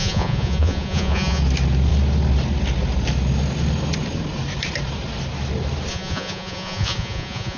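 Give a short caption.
Scattered small clicks and taps of a screwdriver working terminal screws and wires being handled inside an opened instant water heater.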